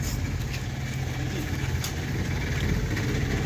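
An engine idling: a steady low hum that grows slightly louder, with a few faint clicks.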